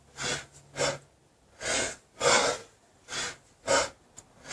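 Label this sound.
breathing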